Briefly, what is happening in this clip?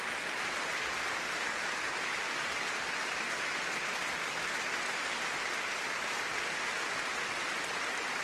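Large concert-hall audience applauding, steady and full for most of the time.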